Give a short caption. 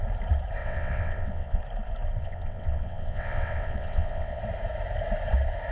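Underwater: a steady low rumble and drone of boat engines carried through the water, with a few brief knocks.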